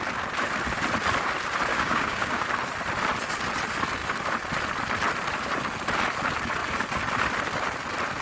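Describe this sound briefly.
Steady hiss of rain and rushing air at the side of a moving express train, over the low rumble of its coaches running on the track.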